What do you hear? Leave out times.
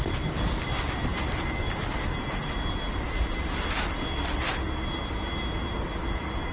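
Steady rumble of city traffic with a faint, steady high-pitched whine and a few scattered sharp clicks.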